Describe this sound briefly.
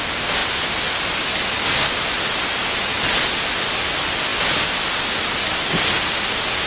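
Loud, steady static hiss.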